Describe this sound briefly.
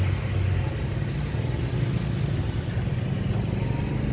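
Motorbike engine running steadily under a pillion rider, with road and wind noise and the traffic around it.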